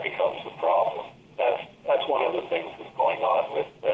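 Speech only: a person talking over a telephone line, the voice thin and narrow-sounding.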